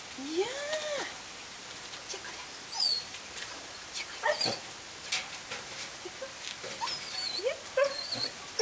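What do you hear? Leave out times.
Dog whining and whimpering in a string of short, high-pitched whines, some rising and falling.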